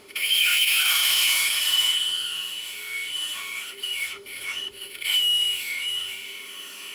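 Half-inch bowl gouge taking light finishing cuts inside a spinning ash bowl on a wood lathe: a hissing, shearing rush of the cut, loudest for the first couple of seconds and then easing, over a faint steady hum.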